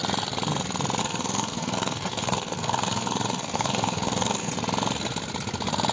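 Small kids' ATV engine running at low speed with a rapid, even pulsing beat, rising and falling slightly as the quad moves along.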